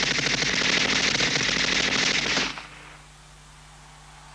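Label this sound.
machine gun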